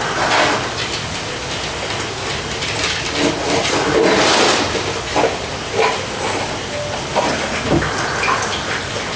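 Cats moving about inside cardboard boxes: faint, scattered scratches and taps on the cardboard, with a louder rustle about four seconds in.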